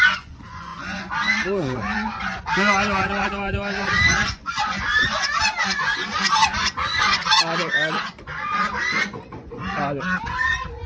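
A flock of geese honking over one another in quick succession, with ducks and chickens among them.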